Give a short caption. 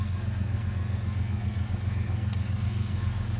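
Diesel locomotive engine of a slow-moving train, a steady low rumble that grows steadily louder as it approaches.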